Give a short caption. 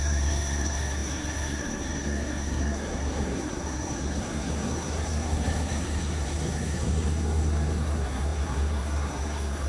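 South Western Railway diesel multiple unit pulling out past the platform.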